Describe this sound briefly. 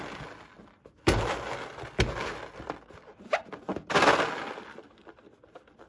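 A rubber balloon being handled and squeezed over a bowl, with rubbing and crinkling of the rubber and several sharp knocks, as its filling is emptied out into the bowl.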